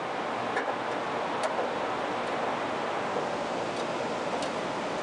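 A steady, loud rushing background noise, with a few faint light ticks as the steel bandsaw blade is pulled out through the machine.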